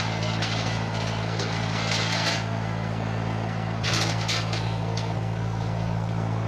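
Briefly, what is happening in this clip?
Steady low machine drone from site machinery at a rebar spiral-bending machine.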